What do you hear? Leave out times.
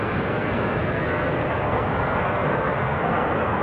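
Loud jet roar from a formation of Eurofighter Typhoon fighters with their twin EJ200 turbofans, passing overhead.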